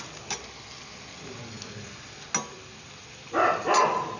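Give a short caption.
Metal ladle scraping and stirring chunks of meat in a black iron wok, over a steady frying sizzle.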